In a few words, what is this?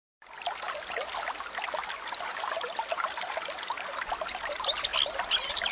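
stream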